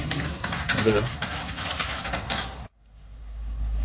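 A burst of rapid, light clicks of typing on a keyboard. About three seconds in, the sound cuts out abruptly, and a low hum then swells up.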